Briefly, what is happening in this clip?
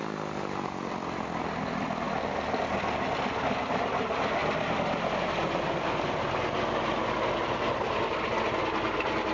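Ilyushin Il-14T's Shvetsov ASh-82T radial piston engine running steadily, just brought to life on its first start after years out of use.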